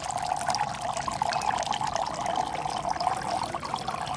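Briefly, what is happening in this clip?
Water splashing steadily from a stoneware-jar fountain: a thin jet pours into the mouth of a glazed stoneware jar, and the splashing carries a steady hollow note.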